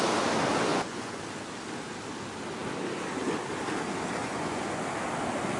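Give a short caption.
Small ocean surf breaking and washing up a sandy beach: a steady rushing wash.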